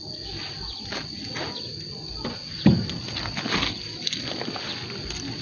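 Steady high-pitched drone of insects, with scattered soft knocks and one much louder low thump a little past halfway.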